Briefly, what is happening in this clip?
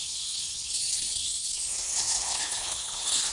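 Garden hose spray nozzle running a steady jet of water, rinsing cleaning solution out of a cotton air filter and splashing onto concrete.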